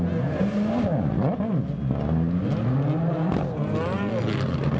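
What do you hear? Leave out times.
Rally car engines revving hard through the gears, the pitch climbing and dropping back with each shift as the cars race round a tarmac circuit stage.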